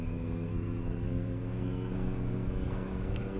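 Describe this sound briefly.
Sport motorcycle engine on its stock exhaust, running at a steady speed under light throttle while cruising, with a faint high whine rising slowly over it.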